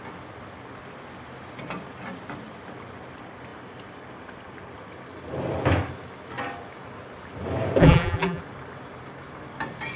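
Puris deep-frying in hot oil in a steel kadai, a steady sizzle. A steel slotted spoon clatters and scrapes against the pan a few times, loudest about six and a half and nearly eight seconds in.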